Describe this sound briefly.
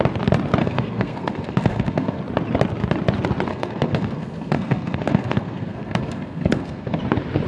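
Fireworks finale.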